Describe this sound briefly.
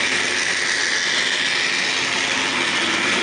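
Model railway trains running on the track: a steady whirring, rolling noise of small electric motors and metal wheels on rail.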